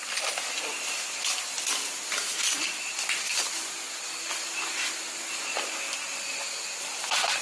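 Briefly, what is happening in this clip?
Scattered light clicks and knocks of camping gear being handled while a dome tent is pitched, over a quiet background.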